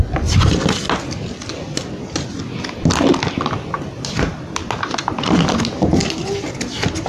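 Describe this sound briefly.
Clear plastic packaging around a toy train car crinkling as it is handled and set on the table, with scattered light clicks and knocks.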